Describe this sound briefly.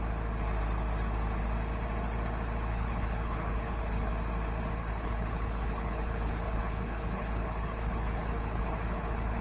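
Diesel engines of a JCB 3DX backhoe loader and a Swaraj 744 FE tractor idling steadily.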